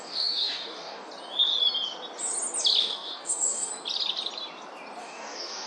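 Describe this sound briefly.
Small birds chirping and calling in quick, varied bursts.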